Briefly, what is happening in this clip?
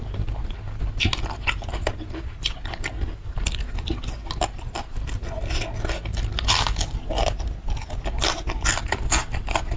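Close-miked chewing of a mouthful of rice and grilled fish, with many sharp mouth clicks. Fingers pick up more of the food between bites.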